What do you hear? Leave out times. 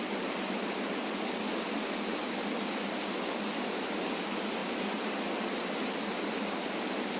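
Small waterfall on a rocky river, the water rushing steadily over the rocks into a pool.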